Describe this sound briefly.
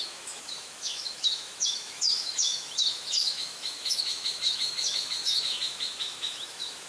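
Small songbirds chirping and twittering in a busy chorus of quick, high notes, with a buzzy trill now and then.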